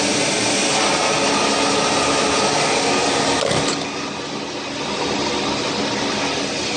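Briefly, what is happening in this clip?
Handheld hair dryer blowing hair.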